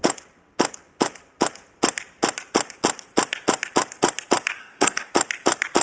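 KJW KC02 gas blowback airsoft rifle, powered by propane, fired in quick semi-automatic shots: sharp pops, the first few about half a second apart, then speeding up to three or four a second.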